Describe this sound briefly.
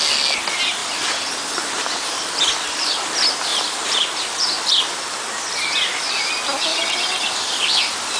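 Wild birds chirping and singing, with many short high calls scattered throughout, over a faint steady hiss of outdoor background noise.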